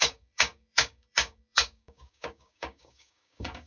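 A run of sharp metal taps, like hammer blows, about two or three a second, working a motorcycle front brake caliper that is held on the disc by a worn lip. The taps turn softer about halfway through, and a heavier knock comes near the end.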